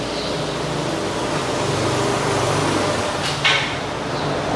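Workshop machine hum, steady, with one short sharp knock about three and a half seconds in.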